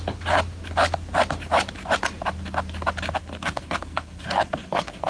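Sticky, foamy slime mixture topped with shaving foam being kneaded and pulled apart by hand: quick, irregular wet clicks and squelches, several a second. The mixture is still too soft and sticky to set.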